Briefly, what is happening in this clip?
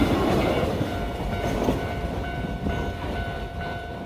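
Japanese level-crossing warning bell ringing steadily in a fast repeating chime while an electric train approaches.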